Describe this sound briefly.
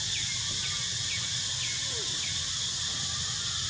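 Steady high-pitched drone of insects in the forest canopy.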